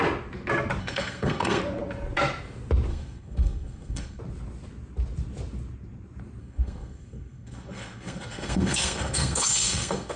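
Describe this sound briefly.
A cardboard shipping box and its foam packing being handled as a monitor is unpacked.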